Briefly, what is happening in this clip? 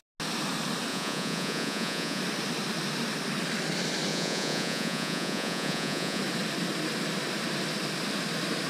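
Steady hiss of splashing water from the pond's spray fountains.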